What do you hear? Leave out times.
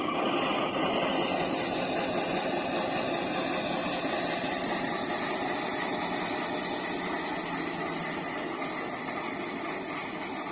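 Diesel locomotive sound from a sound-equipped H0 scale model of the V 60 (BR 106) shunter.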